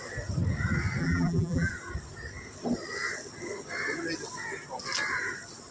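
Crows cawing repeatedly in short harsh calls, over a low rumble in the first two seconds and a couple of sharp knocks near the middle and end.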